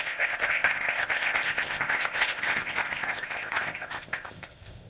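Audience applauding, a dense patter of many claps that thins out and dies away near the end.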